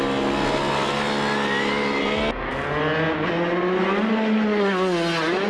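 Shifter kart's two-stroke engine running hard, holding a steady high note at first, then after a sudden break about two seconds in, its pitch rises and falls as the kart accelerates and lifts through the corners.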